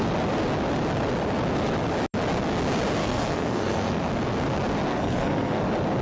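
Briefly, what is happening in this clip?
Strong gusty wind blasting the outdoor microphone: a steady, heavy rushing noise, deepest in the low range.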